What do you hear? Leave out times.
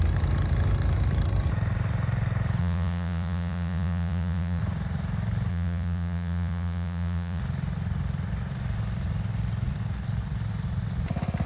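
Garden tractor engine running steadily.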